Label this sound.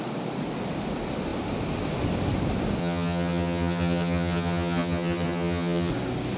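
surf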